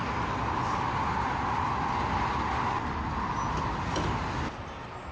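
Petrol pump nozzle dispensing fuel into a car's tank: a steady rushing hiss of fuel flow. A sharp click comes about four seconds in as the flow stops, and the sound then falls away.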